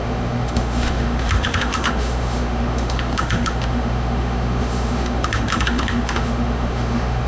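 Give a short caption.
Monstargear MK16BT mechanical keyboard with Cherry switches being handled and pressed. Scattered single sharp key clicks and knocks are heard.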